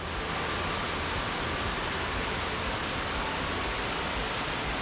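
Black Brook in winter flood, a swollen brook rushing steadily over a stone weir in its walled channel.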